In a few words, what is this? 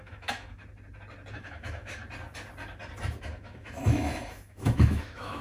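dog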